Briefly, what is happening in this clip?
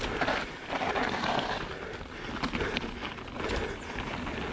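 Mountain bike descending at speed: tyres rumbling over rough ground, with the bike rattling and knocking throughout and wind noise on the microphone.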